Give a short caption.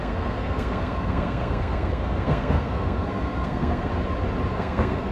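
Electric passenger train heard from its cab as it pulls out of a station and runs over the station throat, with a continuous running rumble.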